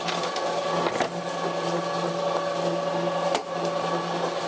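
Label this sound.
conveyor belt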